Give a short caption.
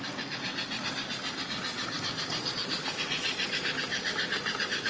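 An ESU LokSound DCC decoder in an O gauge model locomotive plays an LBSC Terrier steam-engine sound: a rapid, steady chuffing through the loco's small speaker as the train runs.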